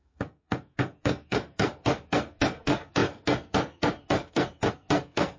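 Small hammer tapping on a steel rifle part in a steady run of about twenty light blows, close to four a second, while a flat spring is fitted into a Mauser 98 ejector box.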